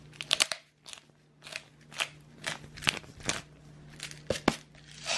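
Hand pepper mill grinding black pepper: a series of short grinds, about two a second.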